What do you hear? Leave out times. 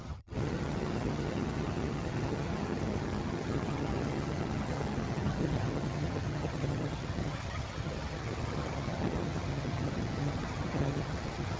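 Steady rush of Blakiston Falls pouring through a narrow rock gorge.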